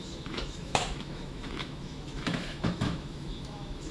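A man biting and chewing the Paqui One Chip, a spicy corn tortilla chip: a few sharp crunches, the loudest about a second in and a cluster more a little before three seconds.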